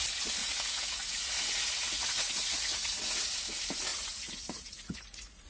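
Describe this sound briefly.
Tilapia fish sizzling as it fries in hot oil in an iron karahi.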